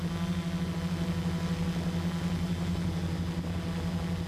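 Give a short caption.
Quadcopter drone hovering, its propellers giving a loud, steady hum at one unchanging pitch.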